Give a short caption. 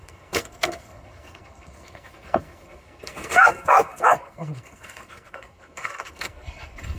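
Samoyed puppy panting as it tugs at a shovel, with faint knocks and scrapes.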